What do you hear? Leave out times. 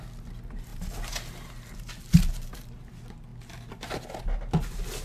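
Hands opening a cardboard card box and unwrapping bubble wrap from a graded card slab: irregular plastic crinkling and crackling with scattered taps and knocks.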